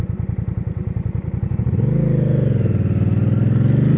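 2009 Hyosung GV650's V-twin engine and exhaust loping at low revs with a steady pulsing beat, then accelerating about one and a half seconds in, its pitch rising, easing briefly, and climbing again. The exhaust runs through the stock muffler with its rear baffle torn out.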